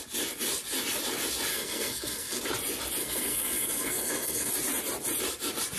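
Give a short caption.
Shoe brush rubbing polish onto leather shoes.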